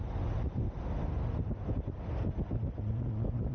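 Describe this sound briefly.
Peterbilt 389 semi truck's diesel engine running at low speed as the truck rolls and turns, a low rumble with wind buffeting the outside microphone.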